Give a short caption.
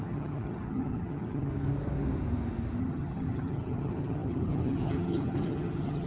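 Motor vehicle engines running nearby: a low steady hum throughout.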